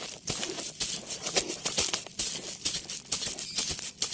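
Irregular crackling and rustling of root-bound potting soil, fibrous roots and a fabric planter bag being pulled and dug at by hand, around a mango turmeric clump.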